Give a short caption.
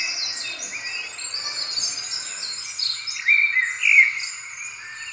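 Small birds chirping and twittering, several calls overlapping.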